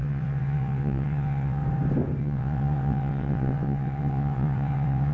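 EMD F40PH diesel-electric locomotive, a 16-cylinder EMD 645 two-stroke diesel, approaching at the head of a commuter train, its engine giving a steady, unwavering drone over the rumble of the train on the rails.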